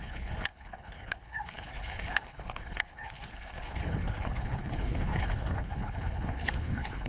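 Mountain bike rolling over gravel: the bike's parts rattle and click sharply at irregular moments at first, then tyre and wind rumble builds and grows louder as the bike picks up speed from about halfway.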